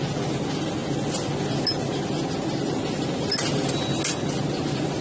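Steady low hum with a few short, sharp clicks and clinks, the two clearest a little after three and a half and about four seconds in, as a cashier handles banknotes at a shop counter.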